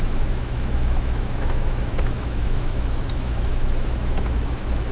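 A few faint, scattered clicks of a computer keyboard and mouse, over a steady low electrical hum.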